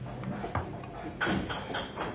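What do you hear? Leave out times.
Wood-carving tools at work.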